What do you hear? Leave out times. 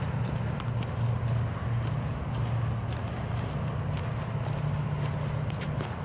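Bicycle rolling along a paved trail.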